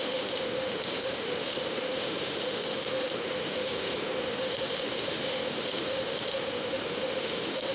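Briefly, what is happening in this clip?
Steady hum and whine with faint, irregular crackling ticks, as picked up by an underwater camera's housing lowered on a fishing line.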